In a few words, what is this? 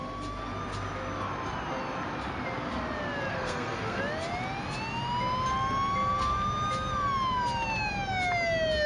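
siren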